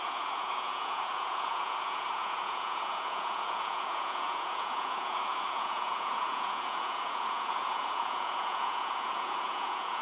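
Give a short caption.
Hair dryer running steadily, a constant rushing blow with a faint whine, heating clear vinyl film so it can be stretched over a goggle lens.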